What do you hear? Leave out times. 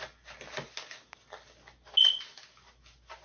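Rustling and handling noises.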